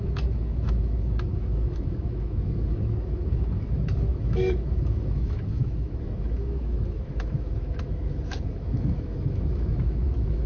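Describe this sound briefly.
A car on a rough dirt track, heard from inside the cabin: a steady low rumble from the engine and the tyres on the rutted road. Occasional sharp knocks and rattles come through as it rides over bumps.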